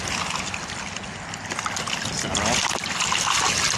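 Lake water sloshing and lapping around a person wading chest-deep, with a few sharper splashes in the last second and a half.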